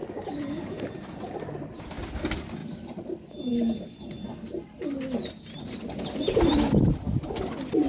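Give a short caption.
Domestic pigeons cooing continuously, with a few sharp wing claps.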